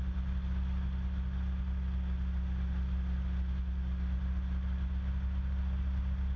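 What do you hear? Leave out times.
Hovercraft under way, its engine and fans running steadily: a loud, deep, unchanging drone.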